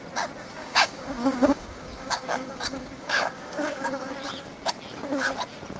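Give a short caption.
Flies buzzing past the microphone on and off, with short sharp splashes now and then as apostlebirds bathe and drink in a shallow plate of water.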